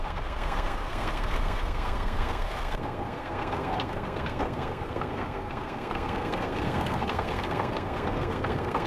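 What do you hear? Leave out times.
Storm noise of heavy rain and strong wind, a steady rushing hiss.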